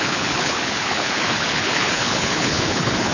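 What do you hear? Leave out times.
Lake waves surging through floating slush ice and washing against an icy, snow-covered shore.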